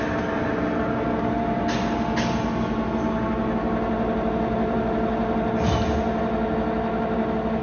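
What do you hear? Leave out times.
Blanchard No. 20 vertical rotary surface grinder running.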